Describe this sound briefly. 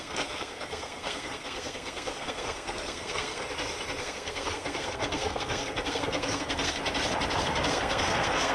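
The 2 ft gauge steam locomotive Brown Bear, a replica of a Bagnall tank engine, draws near and passes with its carriages.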